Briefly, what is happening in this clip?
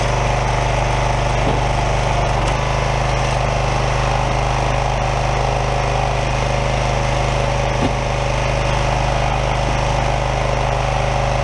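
Craftsman 27-ton log splitter's small gas engine running steadily.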